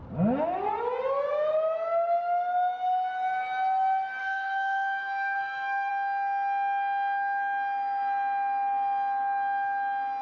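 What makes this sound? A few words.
warning siren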